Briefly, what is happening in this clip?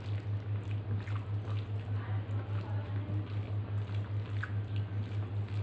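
Fingers mashing and mixing rice with lentil dal on a steel plate: soft wet squishing with small clicks, mixed with chewing and mouth sounds.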